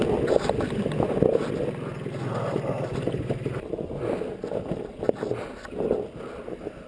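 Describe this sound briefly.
Two-stroke dirt bike engine running steadily under throttle while the bike rides over a rocky trail.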